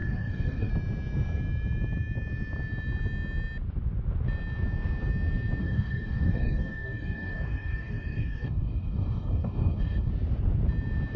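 Paragliding variometer sounding a steady high tone, unbroken for about four seconds, then after a short break for about four seconds more, then in brief snatches near the end. A steady tone rather than beeps is how a vario signals sinking air. Under it, wind rushes over the microphone in flight.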